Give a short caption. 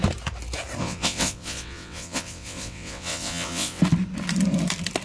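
Plastic shrink wrap crinkling and tearing as it is peeled off a cardboard trading-card box, in irregular crackles.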